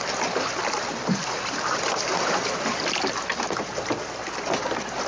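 Light, scattered knocks and scuffs of people climbing a wooden ladder from a rowboat up onto a dock, over a faint steady background of water and wind.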